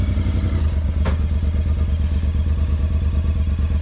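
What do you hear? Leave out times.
Honda Talon 1000's parallel-twin engine running cold at a steady idle.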